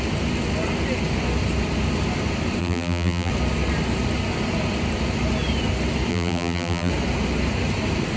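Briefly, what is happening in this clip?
Steady low rumbling drone, even in level throughout, with faint voices in the background.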